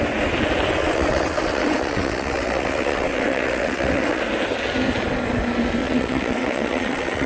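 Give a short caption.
Outdoor vehicle and street noise with wind rumbling on the microphone while moving.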